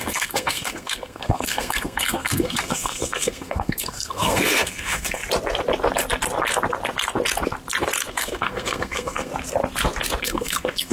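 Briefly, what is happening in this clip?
Close-miked biting and chewing of crunchy fried skewer food: a dense run of crackling crunches and wet chewing, with a few louder bites now and then.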